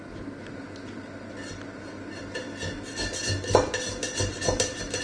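A steel knife blade scraping and clinking against a stainless steel pot in a run of quick strokes that starts about one and a half seconds in, with the sharpest clink about three and a half seconds in.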